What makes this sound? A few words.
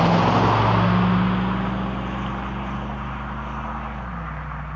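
truck exhaust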